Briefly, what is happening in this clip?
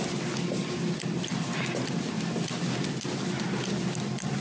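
Slow, shuffling footsteps in Ugg boots.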